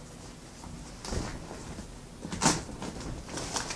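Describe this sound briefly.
Nylon softbox fabric rustling and its Velcro edge being pulled apart and pressed down while the diffuser panel is fitted, in short, scratchy bursts at irregular intervals.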